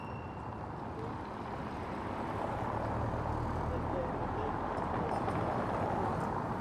Cholula - Mexique
Ambiance de rue - Matin